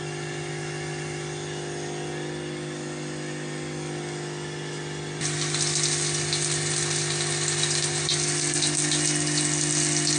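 A steady low hum, then about five seconds in hot oil suddenly starts sizzling and crackling with many small pops as egg-dipped shami kebabs shallow-fry in a pan.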